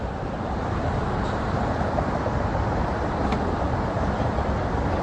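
Steady traffic noise of vehicles passing on an interstate highway.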